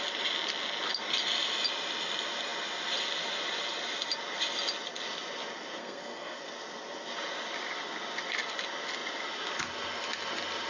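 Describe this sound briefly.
Steady hiss of a small handheld butane torch flame heating an 8 mm bullet connector so the solder melts and wicks in.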